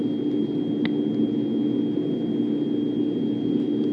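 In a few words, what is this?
background hum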